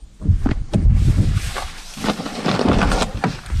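Scattered soft thumps and clicks of gear being moved about while someone rummages in the back seat of a pickup truck, starting about half a second in after a brief silence.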